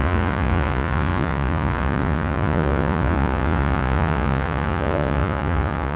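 Steady road traffic noise from highway bridges overhead, an even, continuous rumble and hiss.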